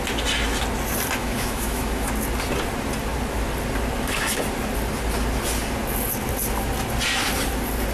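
Pages of a large photobook being turned and handled: several short, soft paper rustles over a quiet room with a faint low hum.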